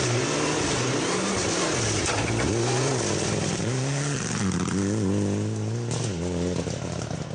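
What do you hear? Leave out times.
Rally cars driven hard, engines revving with pitch climbing and dropping through gear changes and lifts.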